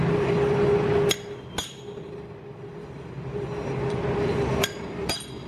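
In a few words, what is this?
hammer and chisel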